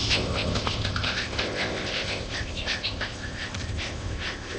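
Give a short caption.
Samoyed puppies panting, with many short scratchy rustles running through it.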